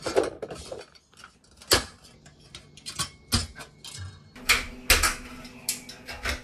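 Scattered small clicks, taps and light metallic rattles as a paper clip is poked into the push-in lamp-holder sockets of a fluorescent fixture and the wires are worked free, against the sheet-metal fixture housing.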